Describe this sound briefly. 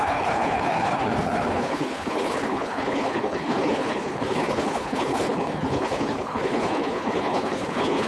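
An express passenger train runs through the station at speed, its coaches clattering rhythmically over the rail joints in a dense, steady rush of wheel and track noise.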